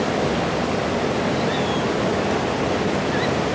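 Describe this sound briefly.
Steady outdoor rushing noise, with a few faint, short high chirps scattered through it.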